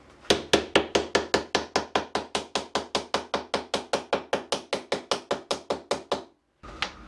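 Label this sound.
mallet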